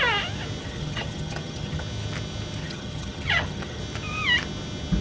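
Newborn puppies squeaking while they nurse: three short, high-pitched whimpers, the first falling in pitch, the other two close together a little past the middle.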